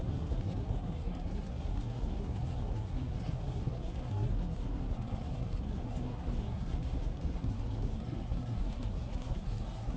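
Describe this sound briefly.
Steady low rumble of a car driving at highway speed, heard inside the cabin: tyre and road noise on wet pavement with the engine running underneath.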